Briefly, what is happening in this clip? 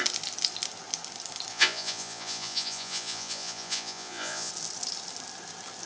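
Gram-flour batter sizzling and crackling in a little hot oil on a tawa griddle, with a few sharp ticks.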